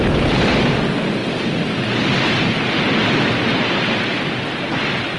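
Volcanic eruption: a lava fountain and ash column blasting from a cinder cone, making a continuous loud rumble with crackling hiss. The deepest bass drops away about half a second in, and the noise eases slightly toward the end.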